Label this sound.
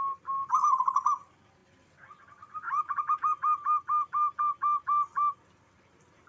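zebra dove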